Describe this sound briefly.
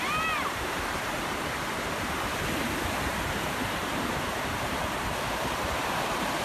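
Ocean surf breaking and washing in steadily over the shallows.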